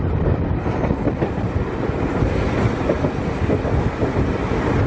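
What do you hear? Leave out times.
Passenger train coaches running at speed, heard from an open doorway: wheels rattling and clacking over the track, with rushing air.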